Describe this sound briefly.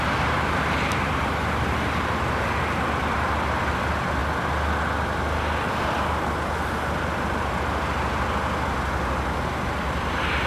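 Steady outdoor road-traffic noise.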